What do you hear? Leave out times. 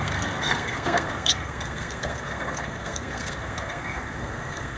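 Caged society finches hopping about, giving a few short chirps and clicks.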